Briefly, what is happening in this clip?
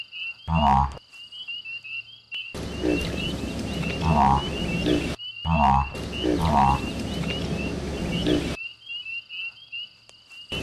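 Frog chorus.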